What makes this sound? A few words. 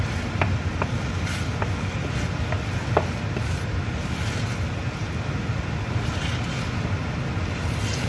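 spatula stirring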